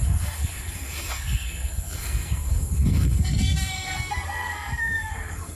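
A rooster crowing once, a single pitched call of about two seconds beginning just past the middle.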